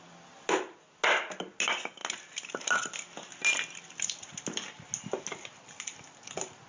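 Two loud sharp knocks about half a second apart as a walnut baton drives a Becker BK2 knife through a spruce log and the log splits, followed by a run of lighter wooden clacks and knocks as the split pieces are picked up and handled on a wooden block.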